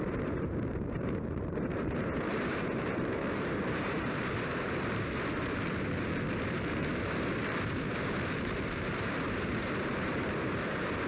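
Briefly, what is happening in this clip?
Steady rush of wind buffeting the microphone of a camera riding along a paved road.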